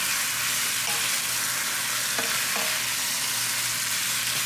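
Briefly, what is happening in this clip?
Ground beef frying with onion, garlic and tomato in a hot pan, a steady sizzle.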